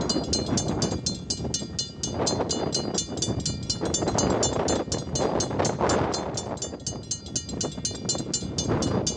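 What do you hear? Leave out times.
Level-crossing warning bell ringing with fast, even strokes, signalling an approaching train, over gusting wind buffeting the microphone.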